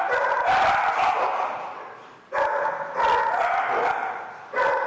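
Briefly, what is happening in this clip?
Several dogs barking together, nearly without pause.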